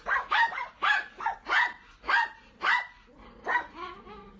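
A dog barking repeatedly in short, sharp barks, about two a second, stopping shortly before the end.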